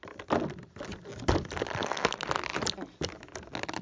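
Toy packaging being handled and pulled at: crackling plastic with many sharp clicks and thunks as a figure is worked loose.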